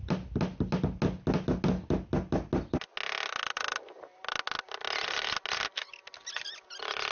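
Two hammers tapping small nails into thin wooden birdhouse panels, quick light blows about four or five a second. About halfway through the blows give way to a dense rattling, scraping noise that comes and goes in several stretches.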